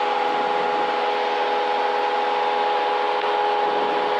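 Steady cabin drone of a Cessna 172 Skyhawk's engine and propeller in cruise, heard through the headset intercom: an even hiss with a few steady hum tones and no deep bass. A faint click nearly three and a half seconds in.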